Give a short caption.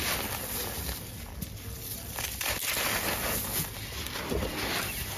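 Hands crushing and crumbling dry lumps of sand-cement: irregular gritty crunching and crackling, with grains trickling onto the floor.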